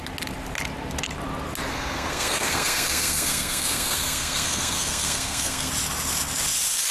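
Explode Crackling Bird firework flyers burning on the ground, a hiss of burning fuses and motors that swells sharply near the end as they spin up to lift off. A few sharp clicks come in the first two seconds.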